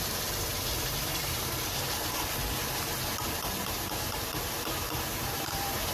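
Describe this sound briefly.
Chopped onion and ginger-garlic paste sizzling steadily in hot oil in a pan.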